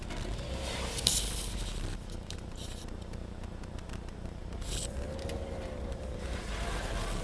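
Pressure-washer wand spraying water onto the car's body and windshield, heard from inside the car: several short hissing passes, the sharpest about a second in, then a steadier spray near the end, over a low steady rumble.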